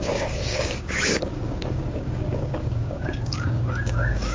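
Eating a mouthful of Chappaghetti black-bean instant noodles: wet slurping and chewing, with one loud slurp about a second in. Short rising chirps repeat in the background from about three seconds in.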